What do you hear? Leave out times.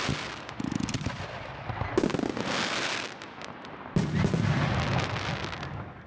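Fireworks display: a dense run of rapid bangs from bursting shells.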